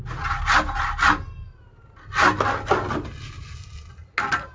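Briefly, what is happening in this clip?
Hand saw cutting through a bougainvillea stem.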